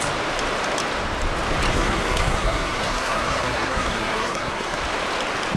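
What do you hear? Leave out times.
Steady rain falling on a catamaran's deck: an even hiss sprinkled with sharp drop ticks.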